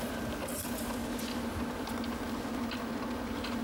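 Poker chips clicking softly and irregularly as they are handled at the table, over a steady low hum.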